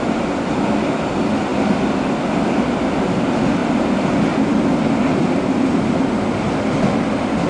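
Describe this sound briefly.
Metro train running through a tunnel, heard from inside the carriage.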